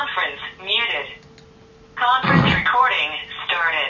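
A voice heard over a telephone line: thin speech with everything above the voice range cut off, in two short stretches with a pause between them. A faint steady tone runs underneath.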